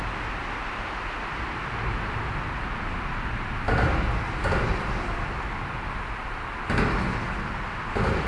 Bruxelles, Belgium - Vilvoorde viaduct
Sound of the Vilvoorde viaduct below the bridge.